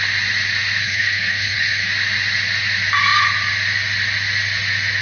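Sound-fitted Hornby TT:120 model steam locomotive playing a steady steam hiss through its small onboard speaker as it creeps along at low speed, over a steady low hum. A short high tone sounds about two and a half seconds in.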